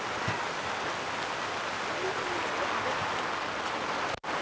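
Steady rain falling, an even, dense hiss that cuts out for an instant near the end.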